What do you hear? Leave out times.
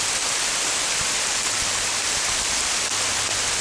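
Steady rain and storm runoff water running over rocks in a channel, an even hiss.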